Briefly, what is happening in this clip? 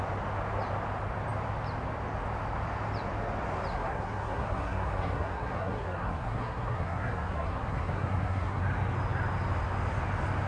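Diesel locomotive of a slow-moving freight train approaching.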